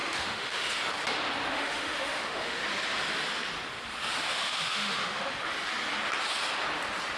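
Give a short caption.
Ice hockey play heard from the stands: skates scraping on the ice over the arena's steady noise.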